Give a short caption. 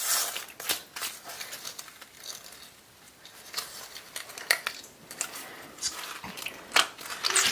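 Hand digging and scraping at wet mud and loose shale around a half-buried glass bottle: irregular crunching and scratching, with small clicks of stone.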